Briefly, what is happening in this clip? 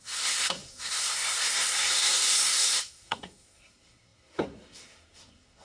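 Can of compressed air (air duster), held upside down, spraying onto the top of a two-stroke crankshaft to freeze it.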